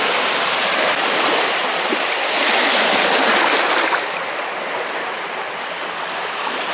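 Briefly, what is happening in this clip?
Small ocean waves breaking and washing up the shore.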